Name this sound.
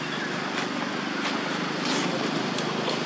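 ambient noise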